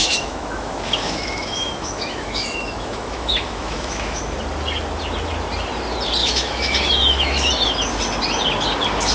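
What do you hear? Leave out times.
European greenfinches chirping and twittering, many quick short calls overlapping, over a steady low background rumble.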